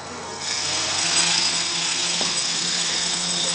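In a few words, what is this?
quadcopter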